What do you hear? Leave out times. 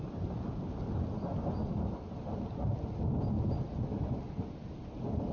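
Steady rain with thunder.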